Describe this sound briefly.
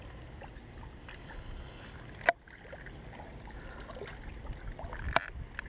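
Small waves lapping against shoreline rocks, with low wind rumble on the microphone and a few brief knocks, rustles and splashes from handling at the water's edge.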